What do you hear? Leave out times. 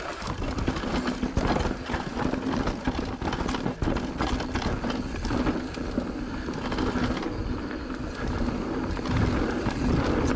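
Mountain bike riding down a rough trail: rushing tyre noise and rattling over the ground.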